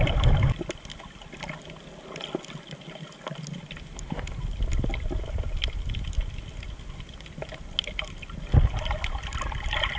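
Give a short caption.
Water sloshing and rushing, heard underwater through an action camera's housing, with faint crackles throughout.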